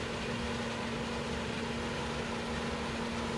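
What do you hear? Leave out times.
Başak 2075 Plus tractor running under steady load while powering an Elibol square baler through its PTO, the baler working as it picks up straw and packs it into bales. A steady mechanical drone.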